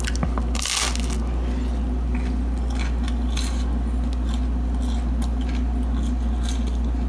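A person biting and chewing crunchy toasted garlic bread: one loud crunch about half a second in, then softer crunching. A steady low hum runs underneath.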